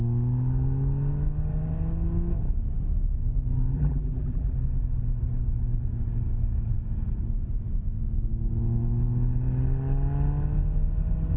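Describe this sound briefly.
Porsche 718 GT4's 4.0-litre flat-six through a Soul Performance race exhaust, pulling up through the gears in normal driving with upshifts around 3.5k rpm, each gear a rising tone.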